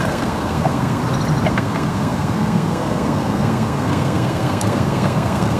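Vintage Kyosho Marine Streamliner radio-controlled model boat running out on a river, heard as a steady wash of motor and water noise with a few faint ticks.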